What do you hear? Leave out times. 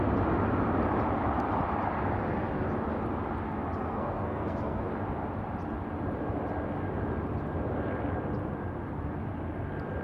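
Jet noise from a C-32, the military Boeing 757, climbing out after takeoff.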